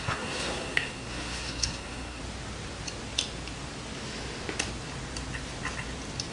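Scattered light clicks and taps of the plastic carburetor float and its needle against the metal carb body as they are fitted back into place by hand. The sharpest click comes just at the start, with about a dozen softer ones after it.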